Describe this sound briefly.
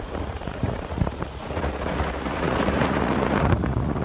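Wind buffeting the microphone of a camera carried on a moving motor scooter, with a low road-and-engine rumble under it.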